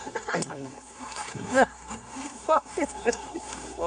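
Several short bursts of laughter from a few people, spaced about a second apart, over faint handling noise of a canvas spare-tire cover.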